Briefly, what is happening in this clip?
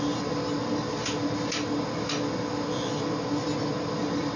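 A steady hum made of several fixed tones.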